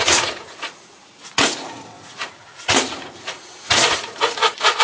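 Haiboxing 2995 RC desert truck pushed down onto a tabletop and let spring back on its stock coil-spring shocks, the plastic chassis and tyres clattering against the table. Four sharp knocks come about a second apart, then a quick string of lighter rattles near the end as it bounces.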